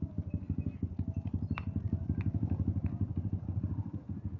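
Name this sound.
motorcycle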